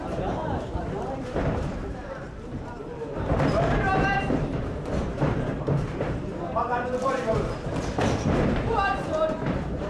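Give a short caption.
Amateur boxing bout.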